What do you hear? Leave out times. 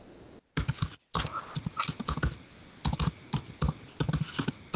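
Typing on a computer keyboard: a run of quick, irregular key clicks with a few short pauses.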